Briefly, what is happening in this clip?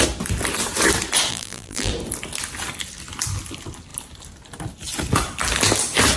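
Hands pressing and kneading a large mass of glossy slime mixed with floam beads and clay, making irregular sticky squishes, clicks and crackles of varying loudness.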